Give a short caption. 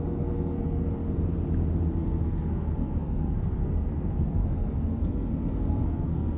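A car driving, heard from inside the cabin: steady engine and road rumble, with the engine pitch rising and falling a few times as the car speeds up and eases off, and a few light clicks.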